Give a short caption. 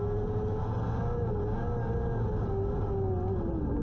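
Restrictor-class dirt-track sprint car's engine heard from the cockpit, running flat out at high revs with its pitch dipping and rising through the corners.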